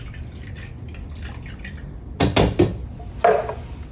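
Three quick knocks, then about a second later one louder clink with a short ring: a can or kitchen utensil striking a ceramic mixing bowl.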